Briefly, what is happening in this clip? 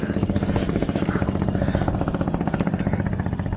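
Small single-boat outboard motor, a Hangkai 12 hp, running steadily at low speed with a fast, even pulsing beat.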